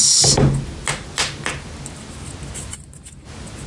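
A sanding stick rubbing on a small balsa-wood nose block: a short scratchy sanding stroke at the very start that quickly dies away. Three light clicks follow about a second in, then quiet.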